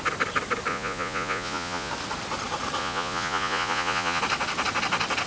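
Golden retriever panting in quick, even breaths, which get faster and louder about halfway through.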